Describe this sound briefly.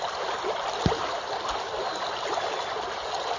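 Small stream running steadily beneath a cover of snow and ice, its water heard through openings in the snow.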